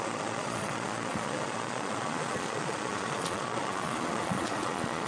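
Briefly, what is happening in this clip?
Car engine idling with a steady low hum under outdoor air noise.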